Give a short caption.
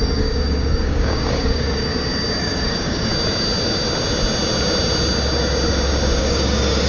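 Small jet turbine engine on a kayak being restarted: a steady whine over a low hum.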